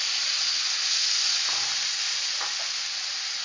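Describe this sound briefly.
Small shrimp sizzling in hot oil in an aluminium kadai just after going in, the sizzle slowly easing, with a few light scrapes and knocks of a spatula stirring them.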